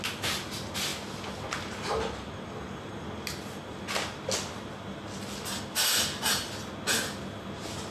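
Small plastic packets and papers being handled: scattered crinkles, rustles and light taps, the loudest about six seconds in.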